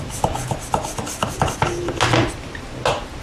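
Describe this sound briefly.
A knife scoring a tray of gur papdi into pieces: faint scraping as the blade draws through the soft, still-warm sweet, with irregular clicks and taps as it knocks the metal tray.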